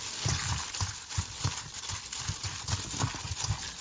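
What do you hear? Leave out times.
Raw chicken drumsticks being mixed by a gloved hand with a chili-paste marinade in a stainless steel bowl: wet squishing with soft, irregular thumps as the pieces are turned over.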